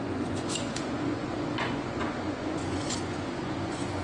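About five short, sharp clicks as the gold-coloured butt cap is worked off a Shimano 5H carbon telescopic pole rod and set down on a wooden table.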